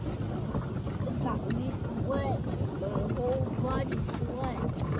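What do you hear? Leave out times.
Pedal boat's paddle wheel churning water steadily as it is pedalled, with wind on the microphone and faint, indistinct voices.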